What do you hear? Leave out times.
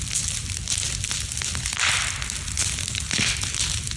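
Large bonfire of stacked split wood crackling and popping, with irregular sharp snaps over a steady low rumble of the flames.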